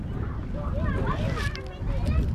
Stroomi Beach Tallinn, Carlo binaural walk
recording from the Sonic Surveys of Tallinn workshop, May 2010
Tallinn, Estonia, 21 May, 16:26